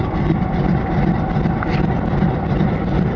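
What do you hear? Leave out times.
De Havilland Beaver floatplane's engine and propeller running steadily at low power as it taxis on the water, heard from inside the cockpit. The drone holds an even level with no run-up.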